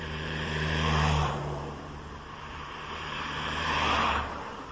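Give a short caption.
Motor vehicles passing on the road beside the sidewalk.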